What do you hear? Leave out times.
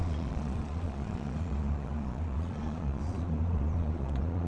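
Steady low rumble of a vehicle engine.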